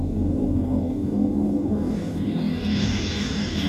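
A steady low electrical hum, with a long breath out starting a little past halfway.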